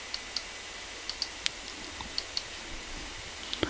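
Light computer mouse clicks, a few faint scattered ones and a sharper one near the end, over a steady low hum.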